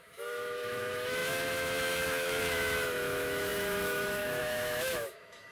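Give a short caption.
Steam locomotive's multi-note chime whistle blowing four blasts, long, long, short, long, the grade-crossing signal. After the whistle stops, passenger coaches roll past with wheels clattering over the rail joints.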